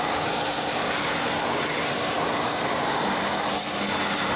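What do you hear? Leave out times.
Shop vacuum running, its hose nozzle sucking wood dust and chips off a freshly V-carved workpiece: a steady rushing hiss over a faint hum.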